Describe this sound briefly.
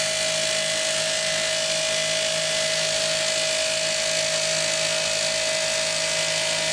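Five-axis CNC machine running, a steady machining noise with a high whine.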